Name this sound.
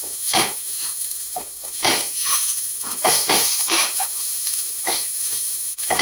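stirring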